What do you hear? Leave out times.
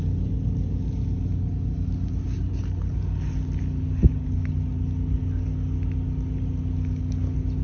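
Steady low mechanical hum of a machine running at constant speed.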